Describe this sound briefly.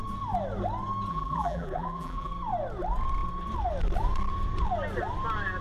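Fire engine siren sounding while the truck drives, each cycle quickly rising, holding high for a moment.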